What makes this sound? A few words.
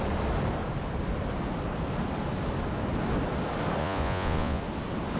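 ocean waves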